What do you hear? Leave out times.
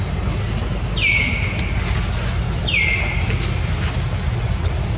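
A bird calling repeatedly.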